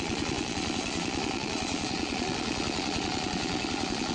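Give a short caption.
Engine-driven vertical band-saw mill running steadily with a quick, even engine beat while waru planks are ripped lengthwise.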